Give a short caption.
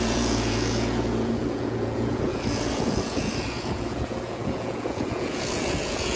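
Steady mechanical drone of running rooftop HVAC units.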